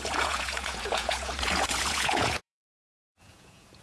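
A hooked bass thrashing and splashing at the water's surface, a run of irregular splashes lasting about two and a half seconds that cuts off suddenly.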